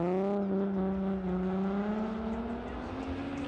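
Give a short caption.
Drift cars' engines revving hard and falling back again and again, with tyre squeal, over a string of short clips cut one after another. In turn a Nissan 350Z, a Subaru Impreza hatchback and a BMW 3 Series sedan slide sideways.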